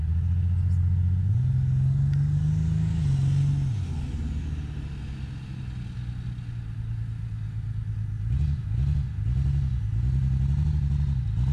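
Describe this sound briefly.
Compound-turbo Cummins diesel mud truck running hard, its engine note climbing and dropping several times as it accelerates and lets off.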